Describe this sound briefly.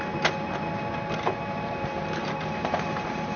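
Printer running faintly.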